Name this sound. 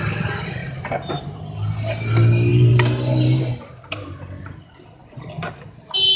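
car engine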